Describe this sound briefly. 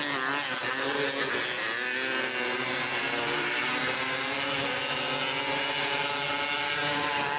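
Several 270cc micro sprint car engines racing, their pitches rising and falling and overlapping as the cars rev through the turns and pass.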